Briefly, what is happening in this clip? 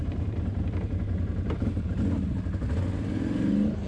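Can-Am Renegade 800 quad's V-twin engine running at low speed.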